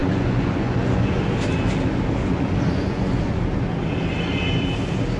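Steady low outdoor rumble, like wind on the microphone or distant traffic, with a brief faint high tone about four seconds in.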